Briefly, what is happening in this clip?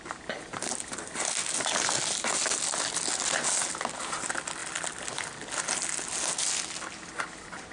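Cellophane shrink wrap being torn and peeled off a sealed trading-card box.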